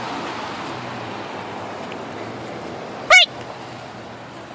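A single short, loud animal call, rising and falling in pitch, about two-thirds of the way through, over steady road traffic noise.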